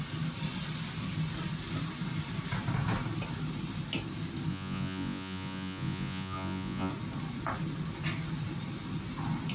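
Diced eggplant sizzling in a hot non-stick wok as water is added, while a wooden spatula stirs and scrapes through it. Several sharp taps of the spatula against the pan are heard, the loudest about a third of the way in.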